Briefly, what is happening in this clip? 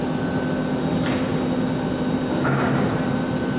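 Electric hoist of an overhead gantry crane running with a steady whine and hum while it lowers a small steam locomotive. A few metal clanks come from the hanging locomotive and its lifting gear.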